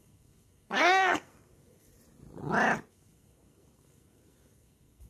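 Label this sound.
cat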